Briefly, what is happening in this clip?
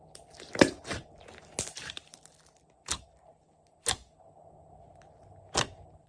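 Glossy slime squeezed and kneaded by hand, giving irregular sharp pops and clicks as trapped air bursts, with wet crackling between them.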